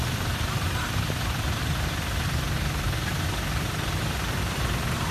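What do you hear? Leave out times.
Steady low rumble of a stationary diesel-hauled passenger train's engines running as it stands at the platform.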